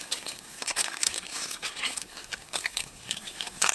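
Rustling and crunching with many light clicks and knocks as someone moves onto an aluminium ladder to climb down into a dirt pit, with a sharper knock near the end.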